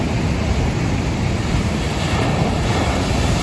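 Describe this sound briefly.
Ocean waves breaking and washing over shoreline rocks, a steady rush of surf, with wind rumbling on the microphone.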